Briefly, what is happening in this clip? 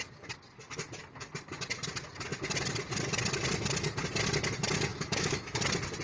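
Pratt & Whitney R-2800 eighteen-cylinder radial engine of a Grumman F7F Tigercat starting up.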